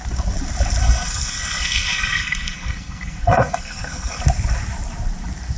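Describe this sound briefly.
Underwater ambience picked up by a submerged camera.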